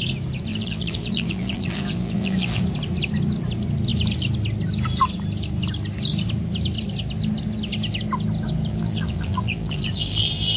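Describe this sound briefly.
Newborn chicks peeping: a dense, continuous stream of rapid high-pitched chirps.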